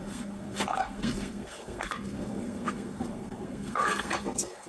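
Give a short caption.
Hands handling and fitting plastic and metal parts on a Pfaff 1245 industrial sewing machine: a run of small clicks and taps.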